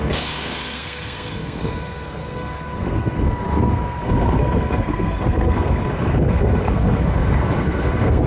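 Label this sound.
wind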